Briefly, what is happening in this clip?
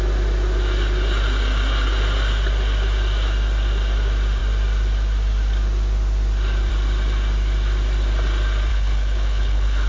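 Viper 150 motorcycle's single-cylinder four-stroke engine running at road speed while riding, with wind on the microphone, a steady low rumble that barely changes in level.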